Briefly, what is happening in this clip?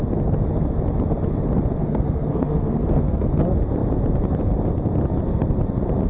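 Steady wind and road noise buffeting the microphone while a 2JZ-GTE-powered Lexus SC300 cruises at highway speed off boost, with a faint steady engine drone underneath.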